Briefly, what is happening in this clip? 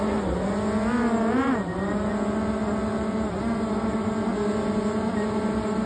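Small quadcopter drone hovering close by, its propellers giving a steady buzz.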